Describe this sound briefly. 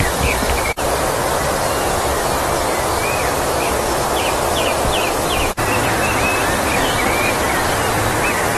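Several birds singing and calling at once, a dense run of short chirps and twitters, over a steady low background rumble.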